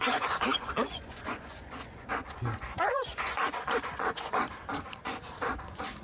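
German Shepherd panting quickly, at about four breaths a second, with a brief whine about three seconds in.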